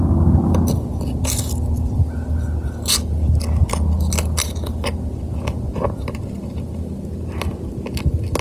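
Small hand weeding tool crunching and scraping into dry soil as weeds are dug out and pulled, in scattered short crackles with a louder flurry near the end.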